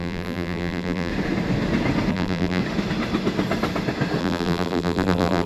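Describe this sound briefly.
Freight train of tank cars, boxcars and covered hoppers rolling past close by: a steady rumble with the wheels clacking over the rail joints.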